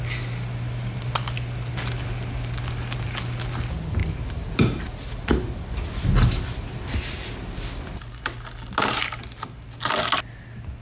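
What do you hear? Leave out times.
Baking prep sounds: glass bowls and dishes clinking and being set down, and ingredients tipped into a glass mixing bowl.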